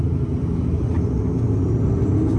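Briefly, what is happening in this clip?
Inside the cabin of an ATR 72-600, the twin turboprop engines and propellers drone as a steady low hum.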